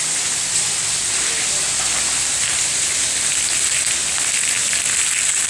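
Light crunching footsteps on a sandy garden path, clearer from about three and a half seconds in, over a steady outdoor hiss.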